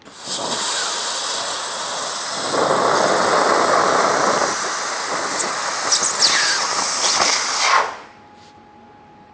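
Handheld fiber laser cutter cutting stainless steel sheet with nitrogen assist gas: a loud, steady hiss starting about half a second in, with sharp crackles from the sparks near the end, then cutting off abruptly.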